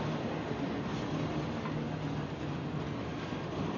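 Freight train cars, boxcars and an autorack, rolling past close by: a steady rumble and rattle of steel wheels on the rails.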